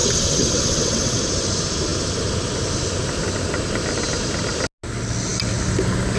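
A steady hiss of outdoor background noise, then a few light knocks and a single loud splash near the end as a released bass goes back into the water beside the kayak.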